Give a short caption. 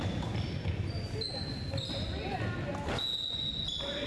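A basketball being dribbled on a hardwood gym floor, with sneakers squeaking in many short high chirps as players run and cut, over a steady hubbub of voices in the gym.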